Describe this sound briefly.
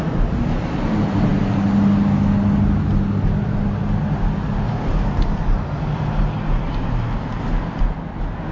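Street traffic: a motor vehicle's engine hum over steady road noise.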